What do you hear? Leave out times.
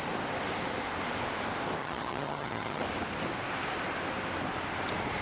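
Steady rumble of trains moving through a rail yard, with wind buffeting the microphone.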